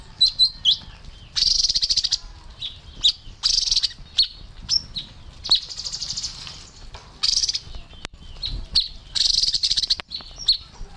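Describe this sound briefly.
A caged leafbird singing: a long run of rapid, high chirps and whistled notes, phrase after phrase with only short gaps.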